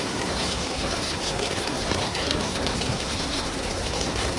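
Steady patter and splash of falling water, like rain on a hard surface, with many small droplet spatters; the sound changes abruptly near the end.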